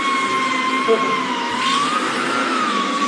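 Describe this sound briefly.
Semi-automatic book sewing machine running: steady machine noise with a whine that holds one pitch.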